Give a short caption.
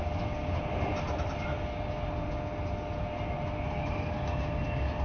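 Running noise inside an Intercity 225 Mark 4 passenger coach travelling at speed: a steady low rumble from the wheels on the rails.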